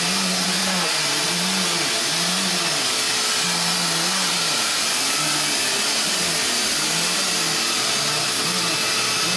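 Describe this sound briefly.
Upright vacuum cleaner on carpet.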